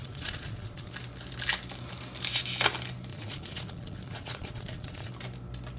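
Foil wrapper of a baseball card pack being torn open and crinkled: a run of crackling rips, loudest from about a half to three seconds in, then fainter rustling of the wrapper and cards.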